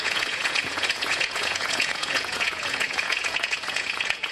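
Many people applauding, a dense, steady clapping.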